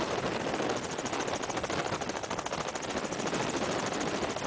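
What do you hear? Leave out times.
Helicopter in flight heard from inside the cabin: a loud, steady mix of engine and rotor noise with rushing wind and a fast flutter.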